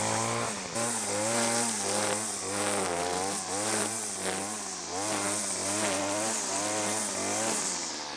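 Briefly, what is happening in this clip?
Stihl curved-shaft string trimmer's small petrol engine cutting grass.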